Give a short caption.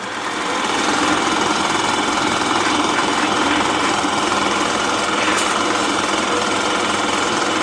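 Film projector running with a fast, even mechanical clatter.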